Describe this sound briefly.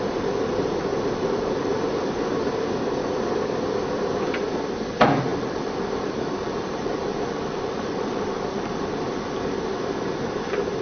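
Metal lathe running steadily while a threading tool cuts a screw thread on a steel bolt.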